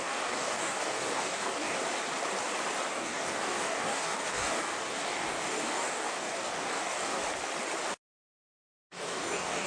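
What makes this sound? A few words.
stream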